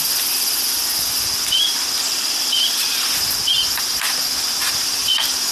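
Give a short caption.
Outdoor insect chorus.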